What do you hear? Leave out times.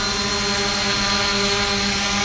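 SG-906 brushless quadcopter in flight: its four propellers give a steady buzzing whine made of several pitches at once.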